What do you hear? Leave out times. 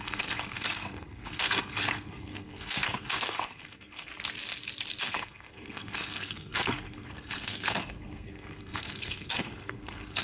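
Irregular crinkling and rustling handling noise in short bursts, opening with a quick run of clicks.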